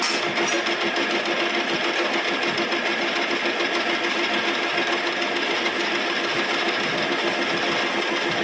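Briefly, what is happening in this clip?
Metal lathe running steadily, its spinning chuck turning a gear blank against the cutting tool, with a steady machine hum.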